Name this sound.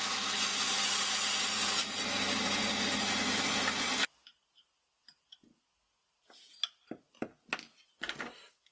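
power tool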